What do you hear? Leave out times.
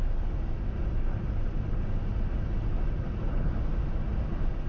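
Steady road and engine noise of a car being driven, heard from inside the cabin.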